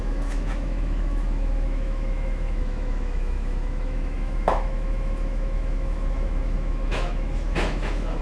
Shetland Islands, UK - Graded wool being loaded onto the lorry for scouring
This was recorded outside Jamieson & Smith, towards the end of the working day, as bales of graded wool were being loaded into a lorry ready to be driven South to Bradford, and scoured at Curtis Wool. You can hear some banter between Oliver Henry and co-workers as they load and secure the bales into the lorry. Sandra Mason - who works at J&S and is a legendarily talented knitter and designer - is leaving work, and we greet each other briefly in this recording. (Sandra Manson is the genius behind the beautiful lace christening robe recently presented to HRH The Prince of Wales.)
31 July